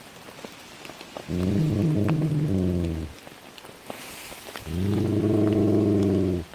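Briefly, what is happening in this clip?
Dog growling.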